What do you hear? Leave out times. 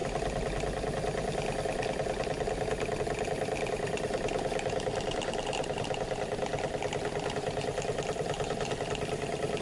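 Small live-steam model engines running steadily, giving a fast, even mechanical clatter over a steady hum.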